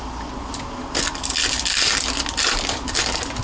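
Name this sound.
card pack wrapper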